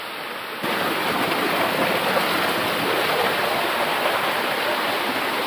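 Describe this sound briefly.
Small forest waterfall splashing over rocks into a stream.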